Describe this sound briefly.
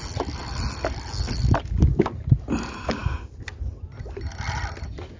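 Spinning fishing reel being cranked, with scattered clicks and knocks over a steady low rumble.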